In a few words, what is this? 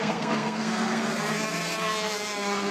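race car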